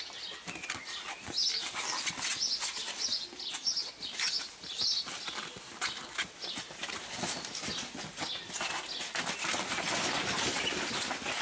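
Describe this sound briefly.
A litter of puppies squeaking and whining over the scuffling and rustling of their play.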